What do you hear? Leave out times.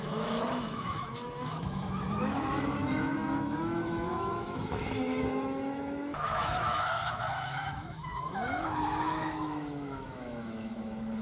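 Drift cars' engines revving up and down as they slide through a corner, with tyres skidding and squealing; several cars pass in turn.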